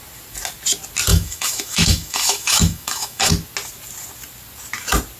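Cardboard baseball cards being handled, flipped and laid down on a tabletop. A quick irregular run of soft taps and flicks lasts about four seconds, then one more tap comes near the end.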